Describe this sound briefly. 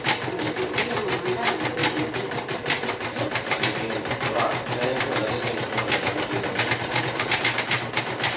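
Singer Quantum Stylist EM200 computerized embroidery machine stitching a design: a steady motor hum under the rapid, even chatter of the needle, with sharper clicks now and then.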